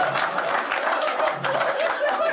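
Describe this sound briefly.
Audience laughing.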